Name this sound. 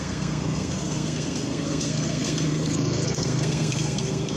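vehicle engine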